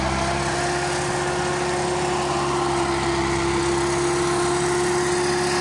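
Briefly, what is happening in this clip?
Diesel engine of a Romanian-made tractor running steadily while driving a corn forage chopper.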